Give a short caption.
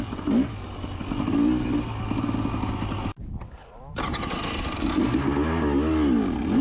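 Husqvarna TE300's fuel-injected two-stroke single-cylinder engine revving up and down on the throttle while riding trail.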